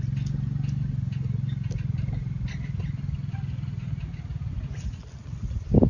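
A low, steady engine drone, fading out about five seconds in, followed by a few dull thumps near the end.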